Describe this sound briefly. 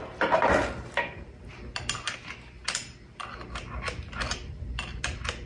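Handling noise from a small router as its bit height is set and the depth lock is tightened.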